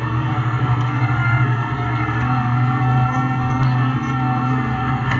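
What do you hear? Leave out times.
Tractor engine running steadily while pulling a loaded forage wagon, heard from inside the cab, with a few sharp rattles and knocks from the rig along the way.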